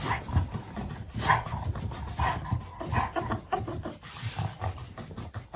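A dog vocalizing in short, irregular bursts: breathy sounds and low grumbles, some with a thin pitched whine.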